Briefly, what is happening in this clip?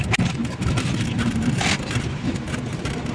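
Car driving on a wet road, heard from inside the cabin: a steady low engine and tyre rumble with scattered clicks and knocks.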